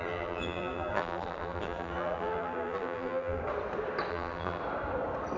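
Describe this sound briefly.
Badminton play in a reverberant hall: irregular racket strikes on shuttlecocks, short squeaks of court shoes on the wooden floor, and players' voices.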